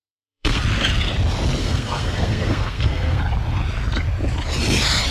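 Deep rumbling, wind-like noise that starts suddenly out of dead silence about half a second in and runs steadily on, heaviest in the low end: a sound-design effect for a volcanic eruption.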